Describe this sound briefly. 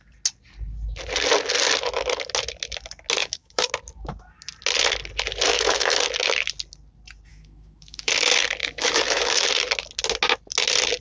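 Jumbo cherry gumballs being stirred and handled on a plastic mesh tray.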